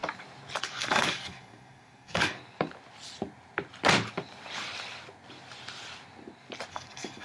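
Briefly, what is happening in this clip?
Glossy magazines handled on a wooden surface.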